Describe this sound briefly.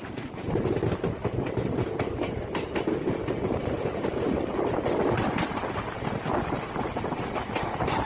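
Indian passenger train running at speed, heard from the side of a coach: steady rumble and rush, with irregular clacks of the wheels over the track.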